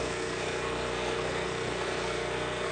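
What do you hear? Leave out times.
Pressure washer's gas engine running steadily, driving the pump while the wand is spraying.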